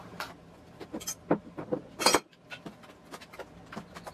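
Scattered light taps and clinks as white slime is handled and mixed on a clear palette tray while a little more borax activator is worked in, with one louder clink a little past two seconds.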